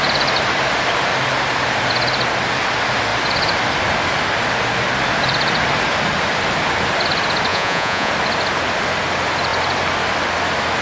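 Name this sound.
animal call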